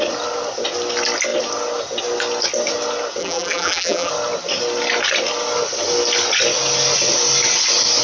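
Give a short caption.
Electrolux LT12B top-loading washing machine agitating a full load of laundry in water on the high water level.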